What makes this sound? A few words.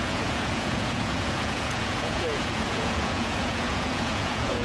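noise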